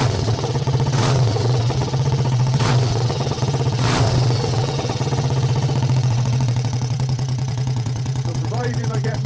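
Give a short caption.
Triumph Tiger Cub's single-cylinder four-stroke engine idling with a fast, even beat, running with no battery, its electrics fed straight from the alternator through a regulator/rectifier.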